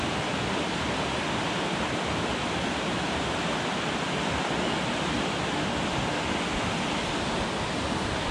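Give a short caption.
Steady rushing noise of a small river's flowing water.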